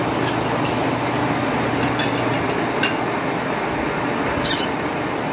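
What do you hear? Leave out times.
Steady low mechanical hum with a rushing noise, broken by a few short faint clicks.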